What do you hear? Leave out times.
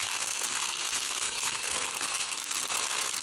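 Hands unpacking a gift, rustling and crinkling a paper gift bag, tissue paper and plastic bubble wrap around ceramic plates, with a few brief pauses.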